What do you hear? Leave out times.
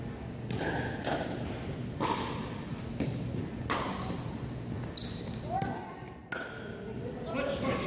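Pickleball rally.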